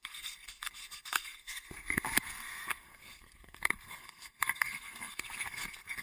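Handling noise from a small fisheye camera being gripped and moved by hand: fingers rubbing over the microphone, with many scattered knocks and clicks.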